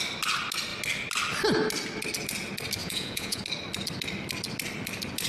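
Kuaiban bamboo clappers, the large two-board clapper and the small multi-slat clapper, clacking in a quick, uneven rhythm that grows quieter toward the end.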